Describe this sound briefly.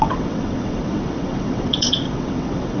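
A spatula stirring in a plastic measuring cup of liquid, knocking against its sides.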